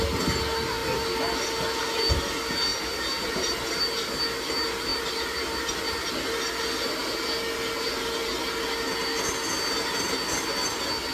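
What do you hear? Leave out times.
Electric hand mixer running steadily, its beaters whipping egg whites in a glass bowl.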